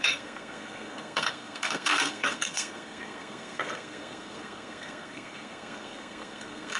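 Metal squeeze-handle scoop clicking and scraping against a glass mixing bowl as cookie dough is scooped out. A quick run of clicks comes about one and a half to three seconds in, with a few single clicks before and after.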